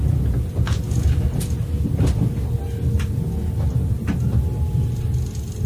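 Running noise inside a 485-series limited-express train car: a steady low rumble with a few faint, irregular clicks.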